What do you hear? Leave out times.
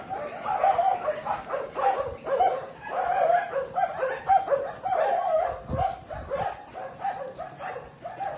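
Small dogs yipping and whining in a fast, almost unbroken run of short high calls.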